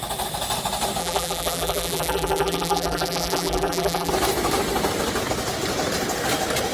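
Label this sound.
steam train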